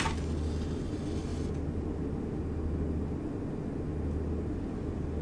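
A match struck once, about half a second in, flaring with a short hiss that fades over a second or two, over a steady low hum.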